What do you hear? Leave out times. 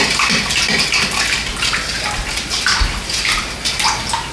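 Water with sugar and active dry yeast being stirred in a large stainless steel mixing bowl with a plastic spoon.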